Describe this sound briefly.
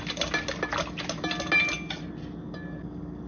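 Wire whisk beating an egg mixture in a glass bowl: fast, dense clicking and scraping of the wires against the glass.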